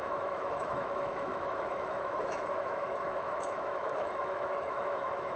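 Riding noise of a RadMini electric fat-tyre bike cruising at speed on pavement. Its geared hub motor and tyres make a steady drone, holding two even tones over a rushing noise.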